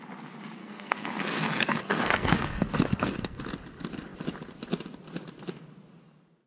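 Fat 29+ tyres of a loaded Trek 1120 bike rolling past on a dirt trail, crunching and crackling over dirt, rocks and pine needles. The sound grows as the bike nears, is loudest about two seconds in as it passes, and fades away as it rides off.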